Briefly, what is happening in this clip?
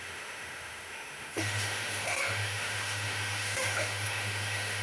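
Steel pot lids being lifted and set down.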